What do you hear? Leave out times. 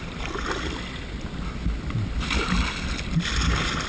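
Kayak paddle blades dipping and splashing in calm water, a string of irregular strokes, with the hull gliding along between them.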